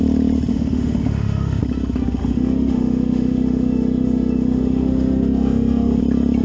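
Yamaha WR125X's 125 cc single-cylinder four-stroke engine running while being ridden. About half a second in, the engine beat turns choppy and slightly quieter for a couple of seconds, then settles back into a steady run.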